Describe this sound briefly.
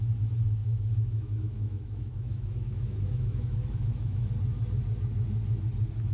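A 2008 Dodge Charger R/T's 5.7 L Hemi V8 idling steadily, just reassembled with new multi-layer head gaskets and ARP head bolts.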